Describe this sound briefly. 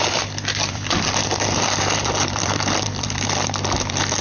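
Thin plastic bags crinkling as a double-bagged bag of beads is opened.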